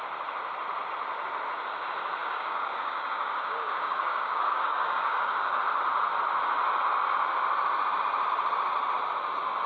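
O gauge model train running along metal track, a steady rolling hiss of its wheels on the rails that grows gradually louder.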